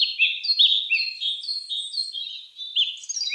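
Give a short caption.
Birdsong: a bird singing long runs of quick, high, downward-sweeping notes, with a few short pauses between phrases.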